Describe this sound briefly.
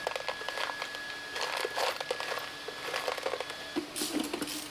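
Small metal hardware and tools clicking and clattering on a workbench as parts are handled, with a steady hum underneath.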